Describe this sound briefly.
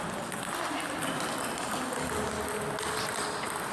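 Table tennis rally: the ball clicking sharply off the bats and the table again and again at an uneven pace.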